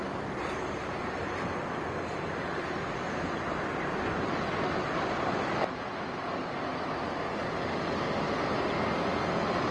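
Freightliner Cascadia semi truck's diesel engine running as the rig pulls a loaded flatbed trailer slowly across a lot, a steady drone. The sound shifts abruptly about five and a half seconds in.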